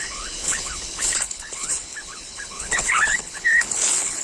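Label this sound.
forest quail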